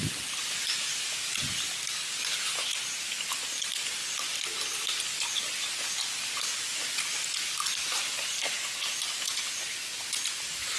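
Close-up eating sounds of fried Muscovy duck: irregular crisp chewing clicks and smacks, one to three a second, over a faint steady hiss.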